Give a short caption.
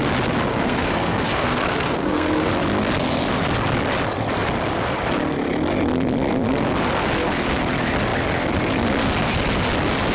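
Motocross bike engine heard close up from on the bike while racing, revving up and falling back again and again as the rider accelerates, shifts and shuts off for the track's turns and jumps.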